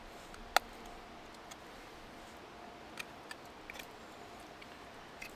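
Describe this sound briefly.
Swiss Army knife blade carving into a wooden branch.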